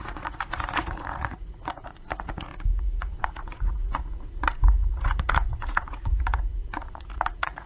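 A Rapoo V500 budget plastic TKL mechanical keyboard being gripped and flexed by hand: faint, irregular clicks from its keycaps and case, with a few dull knocks against the desk. The case does not creak under the bend.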